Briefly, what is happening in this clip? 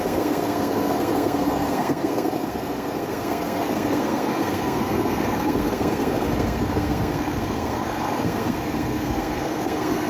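A motorodillo, a handmade rail trolley driven by a motorcycle engine, running steadily along the track, its engine sounding over the rumble of its rollers on the rails.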